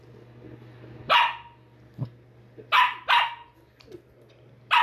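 A small fluffy dog barking in play: four short high barks, the middle two close together.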